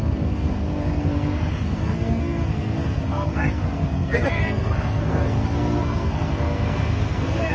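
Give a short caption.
ATV engines running: a close engine's steady low rumble under a quad revving up and down as it churns through a deep mud hole, with its pitch rising and falling.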